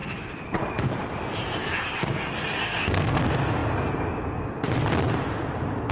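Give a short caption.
Daytime fireworks: aerial shells bursting overhead in loud bangs over a continuous rumble of further bursts.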